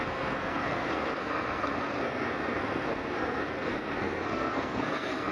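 Yamaha Factor 150's single-cylinder engine running steadily while riding, mixed with a steady rush of wind over the camera microphone.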